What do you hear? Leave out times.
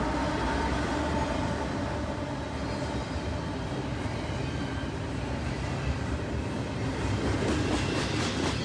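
A CSX GE ES44AH diesel locomotive, the train's mid-train helper, passes close by.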